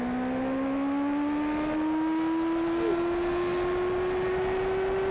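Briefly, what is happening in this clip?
Honda CB650R's inline-four engine pulling under acceleration, its note climbing gradually in pitch.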